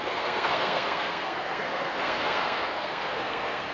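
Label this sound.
waves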